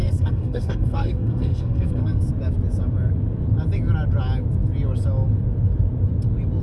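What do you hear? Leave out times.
Steady low drone of a Volkswagen car driving along the road, heard from inside the cabin: engine and tyre noise that holds even throughout.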